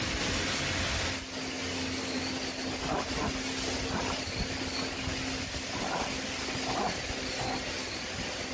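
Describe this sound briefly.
Several light clicks and knocks as pine slats, steel washers and nuts are slid onto threaded steel rods, over a steady low hum.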